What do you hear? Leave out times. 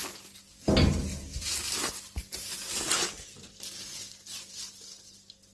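Straw broom sweeping a packed-dirt yard: runs of short, scratchy strokes.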